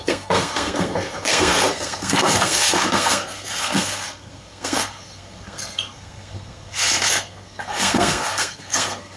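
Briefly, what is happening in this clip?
Cardboard boxes being handled: rustling, scraping and scattered knocks as a small taped carton is lifted out of a larger shipping box.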